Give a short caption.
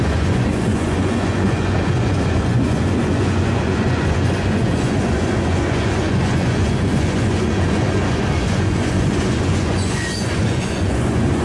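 A freight train of bathtub-style coal gondola cars rolling past close by: a steady rumble with the clickety-clack of steel wheels over the rail joints.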